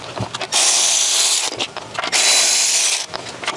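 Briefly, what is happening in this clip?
Cordless electric ratchet running, spinning lug nuts off a car wheel.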